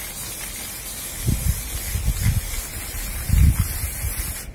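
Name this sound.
spray paint can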